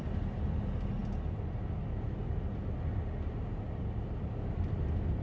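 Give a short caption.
Inside the cab of a Mercedes-Benz Actros lorry cruising at road speed: a steady low drone from the diesel engine mixed with road noise.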